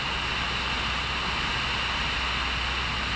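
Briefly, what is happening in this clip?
Steady drone of a light aircraft's engine and propeller in cruise, heard on board, mixed with rushing air.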